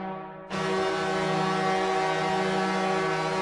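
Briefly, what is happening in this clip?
Detroit Red Wings goal horn sounding in long, steady blasts of one low pitch.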